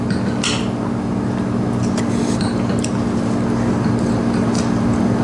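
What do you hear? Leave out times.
Baby eating finger food in a high chair, with small wet mouth and tray clicks over a steady low hum.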